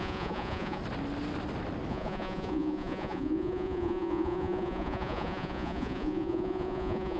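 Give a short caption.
Off-road race car's engine heard from on board, revving up and dropping back again and again as it is driven hard over a rough dirt track, under a steady din of rattling and road noise.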